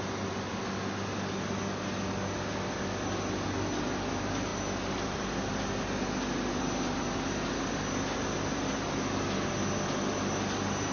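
Great Wall 1270 CTR paper sheeter running: a steady machine hum with several low tones and a thin high whine over it, as the paper web runs off the reels through the rollers. Faint regular ticks come in near the end.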